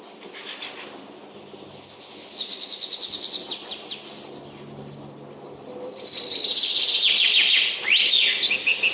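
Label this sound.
bird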